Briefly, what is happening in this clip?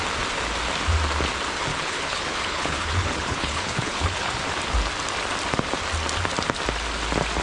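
Steady rain falling, with many close, sharp taps of drops striking nearby surfaces and irregular low rumbles underneath.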